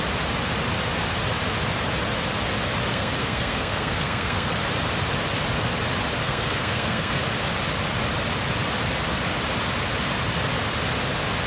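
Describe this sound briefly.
Haruru Falls, a broad waterfall on the Waitangi River, pouring over a rock ledge into its pool.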